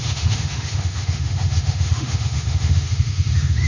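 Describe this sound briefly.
Sandpaper rubbed by hand in quick back-and-forth strokes over a fishing boat's painted surfaces, preparing them for new paint. A steady low rumble runs under most of it.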